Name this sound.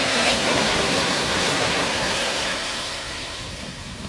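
ocean waves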